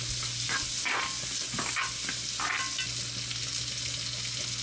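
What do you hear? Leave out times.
Sliced pork belly frying with onions in a hot pan.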